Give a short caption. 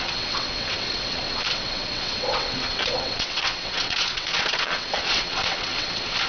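Hands tossing raw chicken wings in dry rub inside a disposable aluminium foil pan: irregular crinkles and taps of the thin foil and soft slaps of the meat, coming in quick clusters.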